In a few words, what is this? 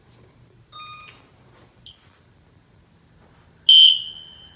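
fire alarm horn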